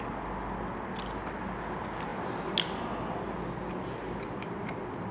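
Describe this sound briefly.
A person eating with wooden chopsticks: quiet chewing and biting of food, with a few sharp clicks.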